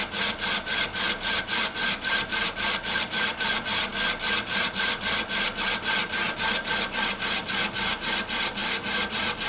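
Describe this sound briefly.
Lathe turning the outside of a cast iron handwheel rim with a carbide insert: a rasping cut that pulses evenly as the tool bites through the hard casting crust of the out-of-true rim.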